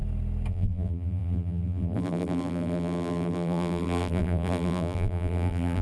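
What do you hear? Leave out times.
Locost Lotus Seven replica's engine heard from the open cockpit, accelerating hard on track.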